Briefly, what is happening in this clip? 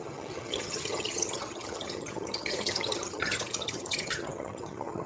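Liquid poured from a bowl into a pot of masala-coated fish pieces, splashing and trickling as the gravy fills the pot.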